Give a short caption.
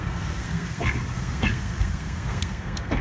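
Vintage passenger carriages of a heritage steam train rolling slowly over a level crossing: a steady low rumble with scattered clicks of wheels over the rails.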